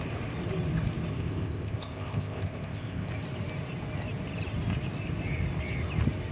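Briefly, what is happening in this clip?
A cow cropping and chewing grass, heard faintly as many small crisp tearing clicks.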